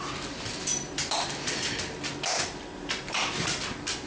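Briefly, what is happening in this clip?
Seasoning shaker shaken over a cooking pot: a string of short, uneven rattling shakes.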